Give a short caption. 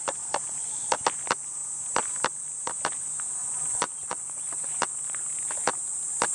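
A steady, high-pitched chorus of summer insects, with irregular footsteps of someone walking over grass and dirt.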